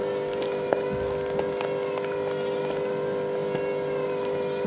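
A steady mechanical hum holding several fixed pitches, with faint clicks and crinkles from a plastic fish bag being handled as its rubber band is worked loose, and a short soft thump near the end.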